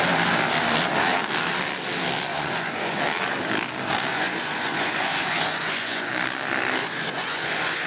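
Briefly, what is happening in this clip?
Engines of several 300- and 450-class racing quads (ATVs) running around a dirt motocross track, the engine note rising and falling as the riders throttle on and off.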